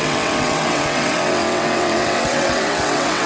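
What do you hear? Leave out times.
War Bird burnout car's engine held at high revs while the rear tyres spin and smoke, the pitch wavering up and down continually.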